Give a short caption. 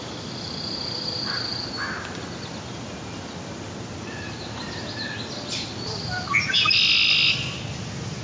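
Outdoor wetland ambience.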